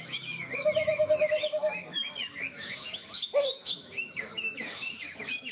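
Several caged green leafbirds (cucak ijo) singing at once in fast, varied warbling chirps, with a held lower whistle about half a second in.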